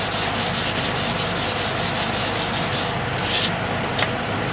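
Hand sanding of a fiberglass boat hull's gelcoat with 220-grit Velcro-backed sandpaper on a 3M foam sanding block, in quick, even back-and-forth strokes that knock down a rough raised edge. The strokes stop about three seconds in, followed by a brief scrape and a click.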